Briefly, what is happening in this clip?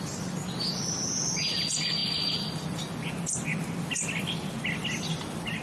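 Birds singing.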